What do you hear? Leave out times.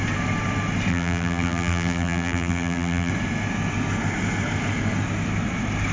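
Diesel engines of an asphalt paver and a dump truck tipping asphalt into its hopper, running steadily.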